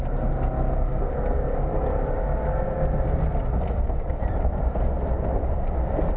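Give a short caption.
An off-road 4x4's engine pulls hard as the vehicle wades through deep water, with water rushing and splashing against the body.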